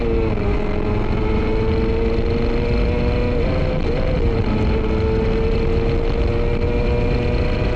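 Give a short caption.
F2 racing sidecar engine running hard at high revs, heard on board.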